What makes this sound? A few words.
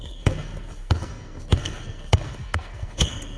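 basketball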